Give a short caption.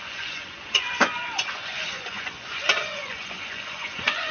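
Metal ladle scraping and clinking against a metal karai as a thick curry is stirred, with short squeaky scrapes.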